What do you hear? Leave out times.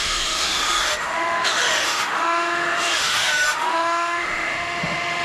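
Electric hand planer running along a cupped board to shave it flat: a steady motor whine that dips in pitch several times as the cutter bites into the wood, with bursts of hissing shavings.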